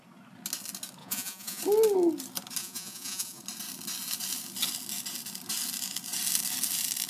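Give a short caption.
Plastic swipe-in ID card burning in an open flame, giving an irregular crackling and sizzling with many small pops.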